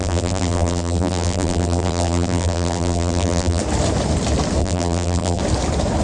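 Fishing boat's engine running with a steady low rumble, under continuous water splashing and a quick irregular clatter of tuna being swung onto the deck during pole-and-line fishing.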